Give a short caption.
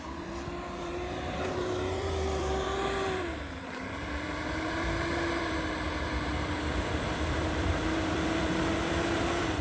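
Mitsubishi L200 Triton pickup's engine accelerating.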